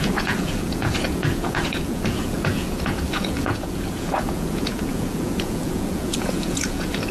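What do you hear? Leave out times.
Close-miked chewing of rice and hamburger steak, with many short sharp mouth clicks and smacks.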